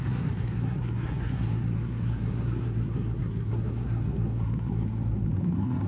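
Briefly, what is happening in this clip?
Chevrolet Silverado Z71 pickup's engine running at low revs as the truck crawls over muddy ground.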